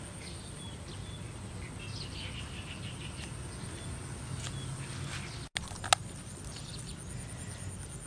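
Outdoor rural ambience: a steady low rumble with scattered short bird chirps. A little past halfway there is a brief dropout, then a single sharp click.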